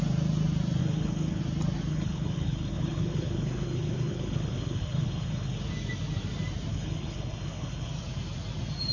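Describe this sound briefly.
Steady low rumble of background noise.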